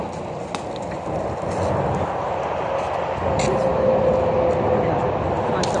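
Steady rush of traffic from a nearby interstate, with a few light clicks and a faint steady whine in the second half.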